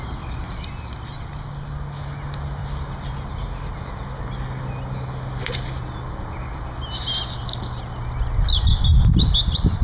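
A golf club strikes a teed ball once: a single sharp crack about five and a half seconds in. Near the end comes a louder stretch of low rumbling, with short bird chirps over it.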